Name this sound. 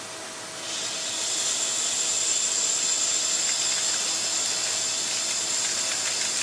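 CNC lathe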